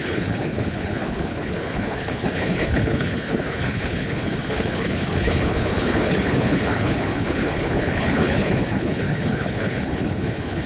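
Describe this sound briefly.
Freight train passing close by: the steady rolling rumble and clatter of steel wheels on the rails as tank cars, covered hoppers and autorack cars go by.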